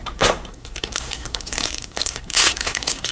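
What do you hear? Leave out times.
Foil trading-card pack wrapper crinkling and tearing as it is ripped open by hand, in irregular bursts of crackle.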